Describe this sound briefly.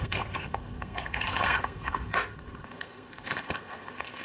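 Hand-handling sounds of packing a bag: a clear zip-lock plastic bag of pens crinkling, and papers and a canvas tote bag rustling. Scattered clicks and knocks on a table run through it.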